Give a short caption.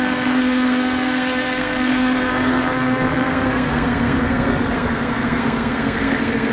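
QAV400 quadcopter's brushless motors and propellers whining, heard close up from a camera on the frame.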